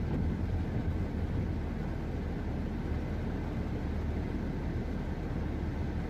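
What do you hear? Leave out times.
Steady low rumble and hiss heard inside a car cabin as the car drives slowly along a rain-soaked road, with tyres on wet tarmac and rain on the windscreen.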